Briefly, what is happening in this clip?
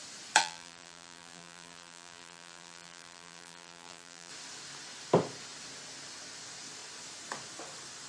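Besan batter frying in hot oil in a small frying pan.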